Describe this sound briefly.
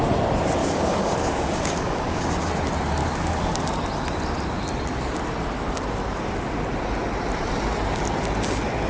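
Road traffic passing by.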